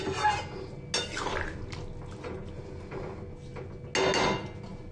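Spatula stirring a thin chicken curry in a metal kadai, scraping and knocking against the pan, with a sharp knock about a second in and two quick knocks near the end.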